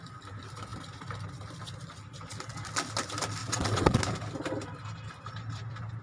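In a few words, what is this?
pigeon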